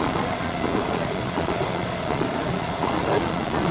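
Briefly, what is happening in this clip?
Passenger train running at speed, heard from inside the carriage.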